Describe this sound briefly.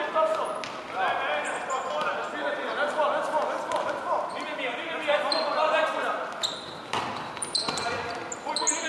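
Futsal players' shouts and calls echoing around a large sports hall.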